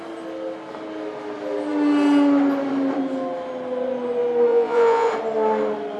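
Toei 5300-series electric train's VVVF inverter and traction motors whining in several tones that slowly fall in pitch as the train slows along the platform, with two brief louder rushes of noise about two and a half and five seconds in.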